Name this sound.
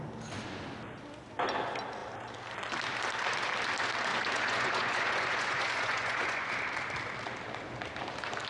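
applause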